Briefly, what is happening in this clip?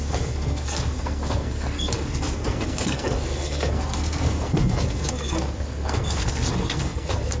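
Off-road 4x4's engine running under load, heard from inside the cab, with a steady low rumble and the engine note rising and falling as it climbs over rough snowy ground.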